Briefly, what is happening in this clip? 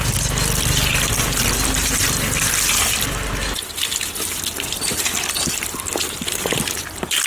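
Water poured from a steel mug over a heap of cut seer fish pieces, splashing and trickling as the fish is washed by hand. It comes in several pours with short quiet gaps between.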